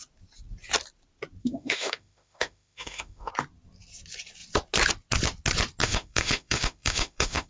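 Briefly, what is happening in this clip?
A tarot deck being shuffled by hand.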